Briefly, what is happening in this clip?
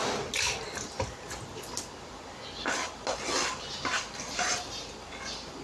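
A spatula scraping and knocking against a frying pan as sauced chicken feet are scraped out into a pot. It gives soft scrapes with several sharp clinks.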